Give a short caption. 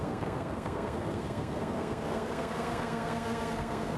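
A DJI quadcopter's electric motors and propellers whining, heard from its own onboard camera, several tones shifting in pitch as the motors change speed, with wind noise on the microphone.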